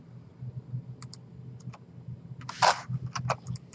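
Computer mouse clicks and keyboard key presses while lines in a CAD sketch are selected and deleted: scattered single clicks, a quick run of several near the end, and one louder short burst of noise a little before three seconds in, over a faint low hum.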